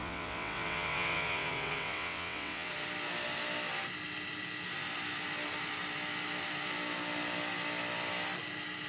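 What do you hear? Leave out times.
Belt grinder running steadily as a Bowie knife's pakkawood handle is shaped against the belt.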